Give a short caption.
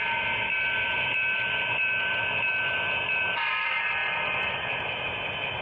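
Air horn from an HO-scale Western Pacific diesel locomotive's DCC sound decoder, played through the model's small onboard speaker, so it sounds thin with no low end. It gives a short blast.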